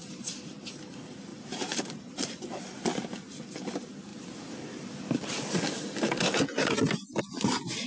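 A cardboard box of trading cards being handled and opened: scattered light clicks and rustles of card and cardboard, busier and louder in the last few seconds.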